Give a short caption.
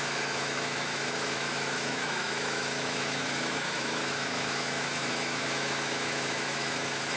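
All-terrain vehicle's engine running at a steady, unchanging pitch while the vehicle drives, heard from inside the cab.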